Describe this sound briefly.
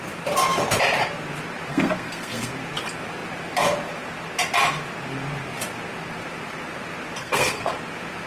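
Steady low hum of a large indoor hall, broken by a scattering of short sharp knocks and claps.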